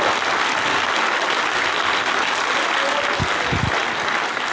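Church congregation applauding steadily, with a few faint voices in the crowd.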